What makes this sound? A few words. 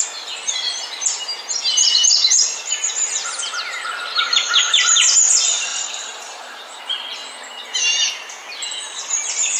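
bird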